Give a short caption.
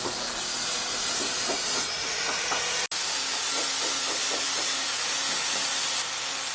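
Electric angle grinder with a sanding disc grinding into a fibreglass sailboat hull: a steady, high hissing grind that cuts off and restarts a few times.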